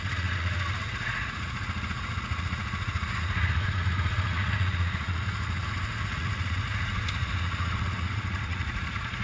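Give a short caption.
ATV engine idling with a steady low rumble that swells slightly now and then.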